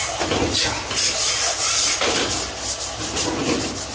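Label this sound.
whiteboard wiping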